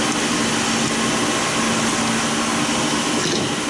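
Steady machine hum with a constant low tone and an even hiss over it, running unchanged throughout.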